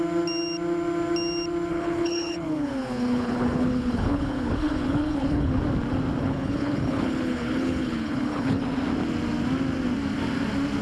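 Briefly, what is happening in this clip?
F330 quadcopter's brushless motors and propellers whining at a steady pitch, heard from the onboard camera.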